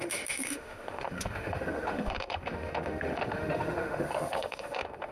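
Underwater sound through a camera housing: scuba divers' exhaled bubbles and a low muffled rumble, with many sharp clicks and crackles.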